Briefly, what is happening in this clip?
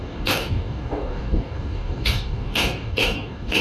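Hand pruners snipping the low side branches off the butt of a spruce seedling.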